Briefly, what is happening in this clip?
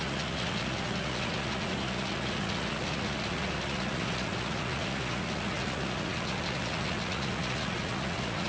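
Frick circular sawmill running: a steady, loud mechanical drone from its power unit and spinning blade.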